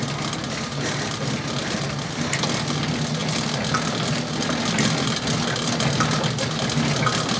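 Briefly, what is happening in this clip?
Spinning-bike flywheels whirring steadily as riders pedal, with a constant low hum that grows gradually louder.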